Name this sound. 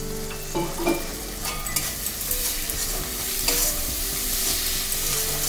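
stir-frying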